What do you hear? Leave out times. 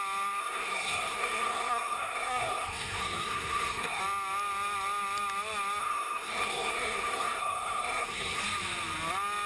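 Single-cylinder two-stroke Yamaha KT100 kart engine heard on board at racing speed.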